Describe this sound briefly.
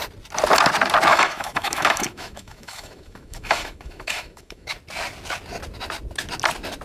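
Plastic fruit crates being handled.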